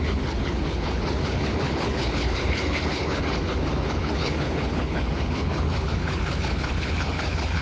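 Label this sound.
train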